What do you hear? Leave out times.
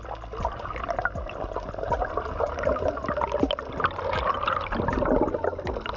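Underwater sound picked up by a submerged camera: water swishing and gurgling around the housing, with a scatter of small sharp clicks and a low steady rumble.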